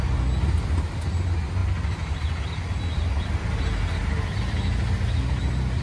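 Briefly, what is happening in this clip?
Auto-rickshaw engine running steadily under way, heard from inside the passenger cabin on wet roads, with vehicle horns tooting from traffic at times.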